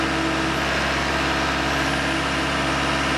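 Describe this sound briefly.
The engine and hydraulics of a K40 short-mast micropile drill rig's power unit running steadily while the drill head is raised and lowered on the mast.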